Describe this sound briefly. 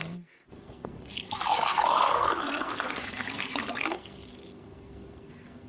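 Hot water poured from a plastic jug into a cup.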